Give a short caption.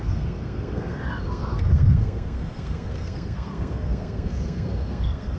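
Small birds chirping and trilling repeatedly in short calls over a steady low rumbling noise.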